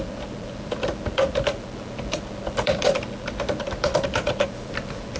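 Computer keyboard keys clicking in short irregular runs of typing, with brief pauses between the runs; the typing stops a little over a second before the end.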